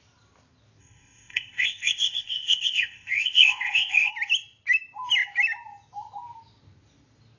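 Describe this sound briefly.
A caged cucak ijo (green leafbird) singing in three bursts of quick, high, downward-sweeping notes, with short lower chirps in between.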